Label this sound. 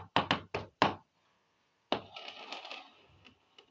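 plastic toys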